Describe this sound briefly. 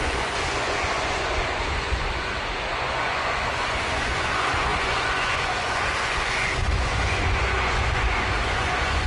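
Boeing 767-300 freighter's twin turbofan engines running as the jet slows and taxis after landing.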